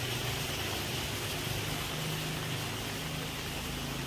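Steady rain hiss, with a vehicle engine running low underneath.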